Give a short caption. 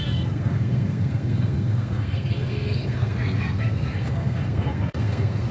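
Busy open-air produce market ambience: a steady low rumble under scattered, indistinct voices of vendors and shoppers talking.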